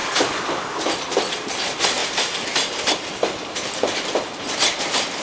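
Container flat wagons of a freight train rolling past, their wheels clicking over the track in a steady clickety-clack of a few clicks a second, some in pairs, over a continuous rumble.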